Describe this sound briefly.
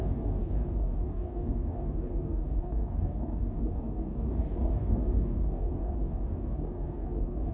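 Steady low rumble of a car driving along a paved road, engine and tyre noise.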